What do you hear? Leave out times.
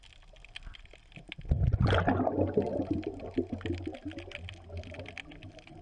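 Underwater gurgling of air bubbles, heard through a submerged camera, from air released to blow bubble rings. Bursts of bubbling come and go.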